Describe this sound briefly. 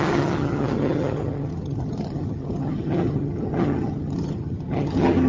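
Several motorcycles running together as a group, their engines revving up and down at overlapping pitches.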